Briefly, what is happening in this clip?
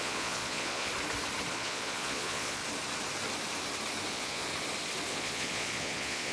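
A small waterfall spilling over rock into a shallow pool: a steady, even rush of splashing water.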